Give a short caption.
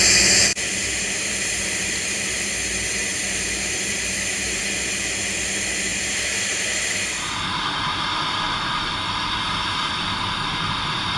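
Oxygen-propane torch flame running with a steady hiss as it heats a rusted nut on a bolt.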